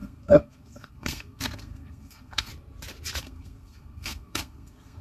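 Oracle cards being shuffled by hand: a run of irregular short papery snaps, with one louder, lower knock about half a second in.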